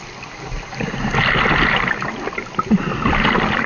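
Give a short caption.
Scuba diver breathing through a regulator underwater: a burst of exhaled bubbles.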